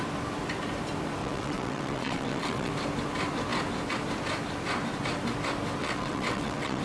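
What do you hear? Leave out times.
Thin metal multitool blade scraping along a wooden stick in many quick, repeated strokes, shaving the wood down.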